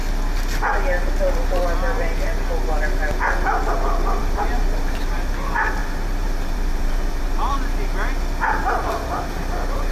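A dog barking on and off, over indistinct voices and a steady low hum.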